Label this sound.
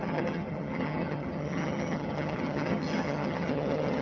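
train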